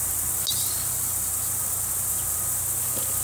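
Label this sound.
golf shot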